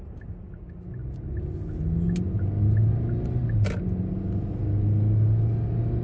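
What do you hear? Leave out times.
Car engine and road noise heard from inside the cabin while driving.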